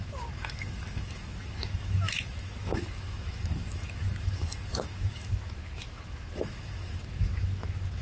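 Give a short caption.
Young monkey chewing.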